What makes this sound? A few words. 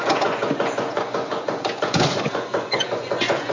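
knife chopping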